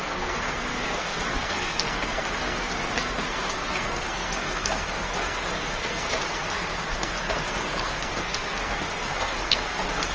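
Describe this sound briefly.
Steady rain falling: an even hiss with scattered drop ticks throughout.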